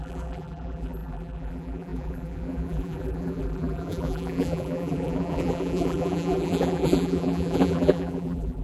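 A tram passing on street rails, its rumble growing louder, with wheels clacking over the rail joints and a steady whine, loudest about eight seconds in before it fades.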